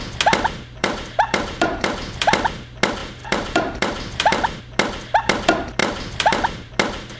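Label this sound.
thuds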